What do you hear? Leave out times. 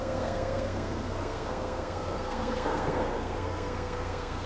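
Steady low engine rumble with a faint steady whine above it, even throughout.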